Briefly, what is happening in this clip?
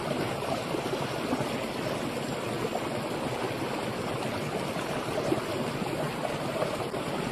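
Light rain falling steadily into a puddle, a constant hiss of many small drops hitting water.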